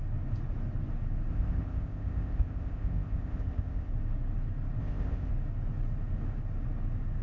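Steady low rumble of background noise, with two faint clicks.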